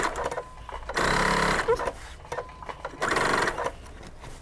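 Domestic sewing machine running in three short bursts with pauses between, the middle one about a second in being the loudest. It is stitching a straight seam through fabric right alongside a zipper.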